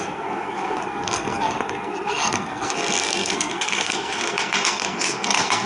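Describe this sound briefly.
Pages of a hardcover picture book being handled and turned.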